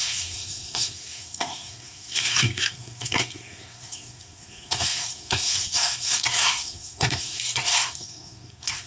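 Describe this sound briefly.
Metal spatula scraping and pressing a palak paratha on a hot tawa in short, irregular strokes, with sizzling from the cooking and a few sharp clicks of metal on the griddle.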